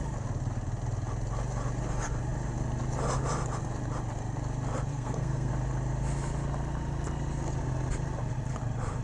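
Motorcycle engine running with a steady note while riding a slippery, rocky mountain track, with a few short knocks from the rough ground.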